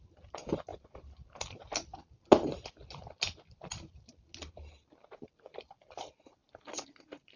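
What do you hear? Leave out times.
Close-miked chewing and wet mouth sounds of a person eating rice, curry and chicken by hand.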